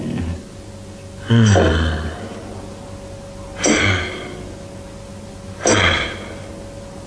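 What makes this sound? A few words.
sigh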